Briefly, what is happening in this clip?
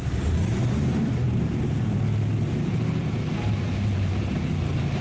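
Classic Chevrolet Corvette V8 engine running steadily at a loud level, a low rumble that wavers only slightly in pitch.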